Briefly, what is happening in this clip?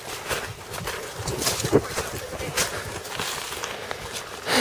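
Footsteps crunching over dry leaves and twigs while hiking through woods, with camera handling noise and many small clicks and snaps.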